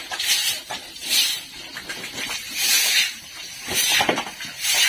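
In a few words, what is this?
pig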